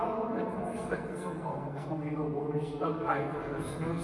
Santo Ildefonso, Portugal - Igreja da Trindade, Porto
Recorded inside Trindade Church in Porto.
Liturgical singing and sermon about happiness and christmas:
"O coração e os olhos são dois amigos leais, quando o coração está triste logo os olhos dão sinais" Luís Otávio
Zoom H4n